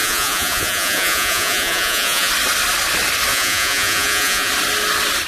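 A steady, loud hiss that cuts off suddenly near the end.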